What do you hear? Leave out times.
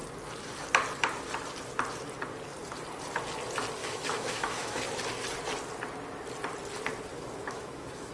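Chopsticks tossing instant bibimmyeon noodles with red chili sauce in a ceramic bowl: a wet, sticky stirring, broken by scattered sharp clicks of the chopsticks knocking the bowl.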